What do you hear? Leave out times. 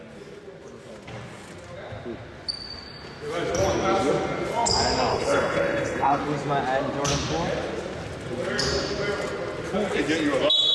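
Basketball gym sounds: a ball bouncing on the hardwood floor, short sneaker squeaks and voices echoing in the hall.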